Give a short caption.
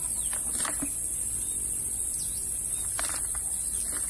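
Steady high-pitched drone of insects, with a few brief sharp sounds standing out above it.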